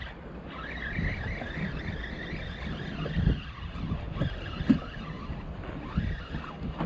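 Wind buffeting the microphone over choppy water, with scattered low knocks and bumps and a faint steady high hum.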